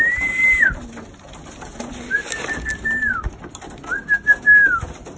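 Three whistled notes, each held level for about a second and then dropping off, while racing pigeons coo and move about in the loft, with a few sharp knocks. The whistling is the kind a fancier uses to call his pigeons to feed.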